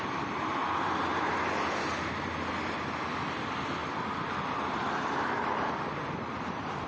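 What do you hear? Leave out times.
Steady traffic on a multi-lane highway heard from a footbridge above: the tyre and engine noise of cars, trucks and buses, swelling and easing as vehicles pass below.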